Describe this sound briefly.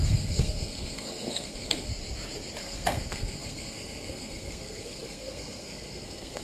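Steady high-pitched chorus of insects outdoors.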